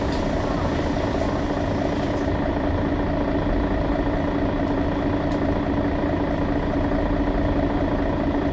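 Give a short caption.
Mercedes-Benz Citaro G articulated bus's Daimler OM 457 hLA inline-six diesel running steadily at an even, unchanging speed.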